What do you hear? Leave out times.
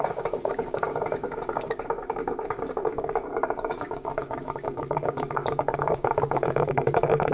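Shisha water pipe bubbling as someone draws on the hose: a rapid, continuous gurgle of smoke through the water in the base.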